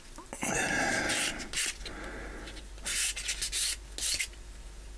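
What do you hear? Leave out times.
Small plastic model-kit parts being handled and fitted together by hand: scattered light clicks and taps.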